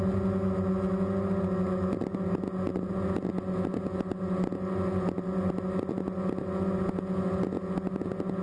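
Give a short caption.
Multirotor drone's motors and propellers humming steadily, shifting slightly in pitch.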